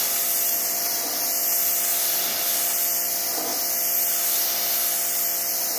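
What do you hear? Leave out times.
Pressure washer running.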